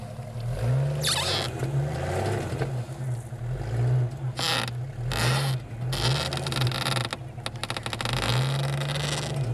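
Jeep Grand Cherokee engine revving up and down repeatedly under load as its tires spin and scrabble in snow, climbing a snowbank. Short rushes of tire and snow noise come with the harder throttle bursts.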